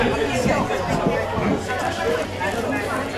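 Indistinct chatter of several people talking at once in a room, overlapping voices with no single clear speaker.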